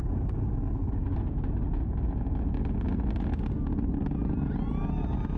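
Falcon 9 rocket's nine Merlin engines heard from afar during launch: a loud, steady low rumble full of sharp crackling. From about four and a half seconds in, voices in the crowd whoop and cheer over it.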